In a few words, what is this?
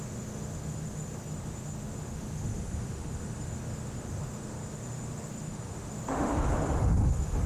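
wind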